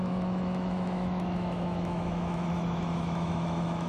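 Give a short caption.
Honda CB650F inline-four engine running at steady cruising speed, its pitch creeping slowly higher, with wind rushing past.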